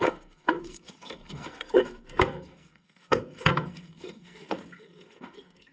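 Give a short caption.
Metal tools and parts clanking and scraping in irregular bursts, with short pauses between.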